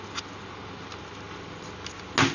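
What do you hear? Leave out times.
Small clicks, taps and scrapes, scattered and irregular, as a Huawei Mate 10 lite's plastic and metal parts are handled and pried during a teardown, over a low steady hum.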